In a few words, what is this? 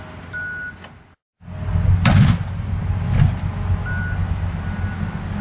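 reversing alarm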